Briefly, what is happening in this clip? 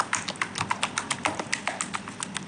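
A bare hand squeezing and kneading thick wet paste of coloured powder and sand in a metal bowl.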